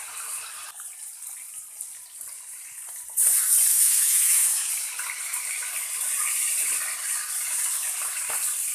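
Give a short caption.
Pork steak frying in hot oil in an aluminium wok, a steady, spattering sizzle.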